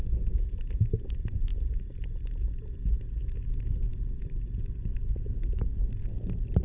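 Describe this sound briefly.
Underwater sound picked up by a camera beneath the sea over a coral reef: a steady, muffled low rumble of moving water with scattered sharp clicks.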